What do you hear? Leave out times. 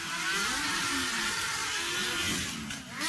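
Several motorcycle engines revved hard over and over, their pitch rising and falling again and again as they overlap, with exhaust flame kits firing flames on the revs.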